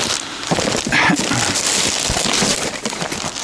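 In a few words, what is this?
plastic bag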